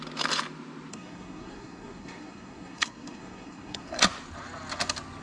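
Sharp plastic clicks and clacks of a cassette being handled and loaded into a vintage Alpine pull-out car cassette deck and its buttons pressed, the loudest clack a little past four seconds in. A steady low hum runs underneath.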